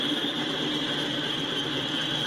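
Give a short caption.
Freight cars of a passing train rolling by at speed: steady wheel-on-rail rumble with a high ringing tone on top.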